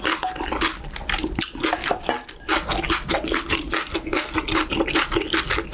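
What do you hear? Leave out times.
Close-miked wet chewing and lip smacking of soft, chewy stew food, a rapid run of moist clicks.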